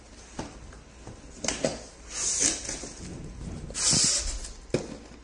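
Cardboard boxes being handled: a product box shifting and scraping against the inside of its cardboard shipping carton, with a few knocks and clicks. There are two longer scraping rubs, about two and three and a half seconds in.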